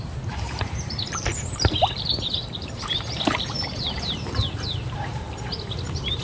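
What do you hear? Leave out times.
Songbirds chirping and singing in quick short phrases, with a few light splashes and trickles of water as a hooked common carp is drawn into a landing net.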